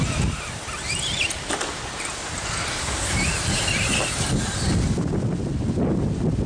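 Wind rumbling on the microphone, with short high whines from a small electric RC crawler truck's motor and gears as it crawls past.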